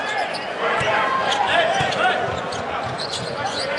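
A basketball dribbled on a hardwood court, its bounces coming at an irregular pace, over the steady murmur of an arena crowd.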